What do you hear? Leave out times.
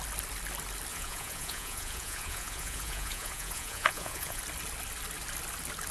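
A stream running steadily.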